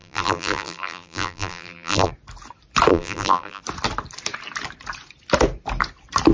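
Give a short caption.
Clear slime being stretched, folded and squeezed by hand, giving irregular sticky clicks and small pops.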